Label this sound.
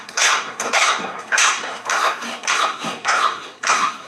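engine hoist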